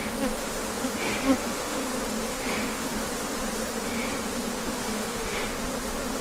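Honeybees buzzing steadily around a frame lifted from the hive, with a bellows smoker giving short soft puffs about every second and a half.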